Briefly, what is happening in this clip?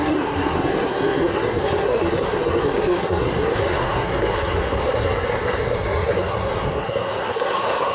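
JR East E233 series 2000 subseries electric train starting away from the platform.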